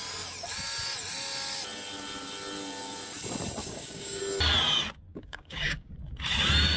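Cordless drill running as it bores a hole through a battery terminal clamped in a vise, its motor whine wavering as the bit bites into the metal. It stops about four and a half seconds in and runs again briefly near the end. The bit is blunt, so it cuts poorly.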